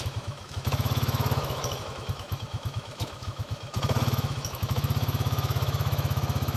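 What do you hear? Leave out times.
Honda Foreman Rubicon 500 four-wheeler's single-cylinder engine running at low speed while being worked on and off the throttle.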